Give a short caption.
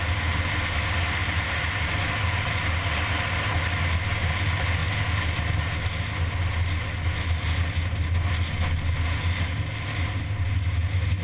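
A Mini's engine running at a steady road speed, mixed with the rush of wind and road noise picked up by a camera mounted on the hood. The drone holds steady, with only slight dips in loudness and no sharp revs.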